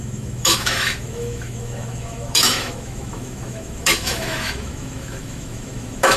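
A cooking utensil scraping and clanking against a pan as pancit noodles with cabbage are stirred and tossed, in about five separate strokes a second or two apart.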